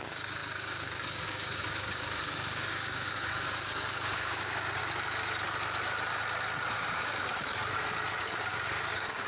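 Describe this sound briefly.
Massey Ferguson 241 tractor's three-cylinder diesel engine running steadily.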